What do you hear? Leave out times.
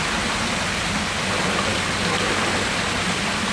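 Steady rushing of water in an open woodland culvert stream fed by storm runoff from a road sewer.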